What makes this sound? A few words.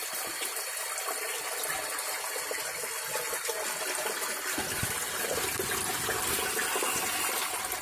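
running water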